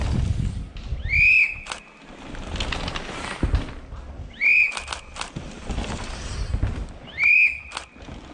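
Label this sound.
whistle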